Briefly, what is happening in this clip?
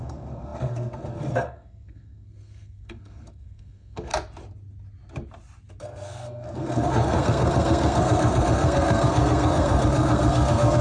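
Sewing machine stitching around the edges of a paper playing card in separate runs.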